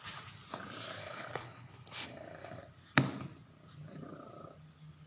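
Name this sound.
cat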